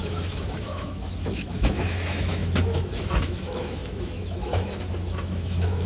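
Soft rustling and a few light knocks of bedding being handled, with birds calling in the background over a steady low hum.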